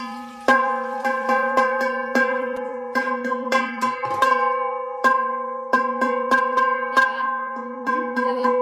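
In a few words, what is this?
bell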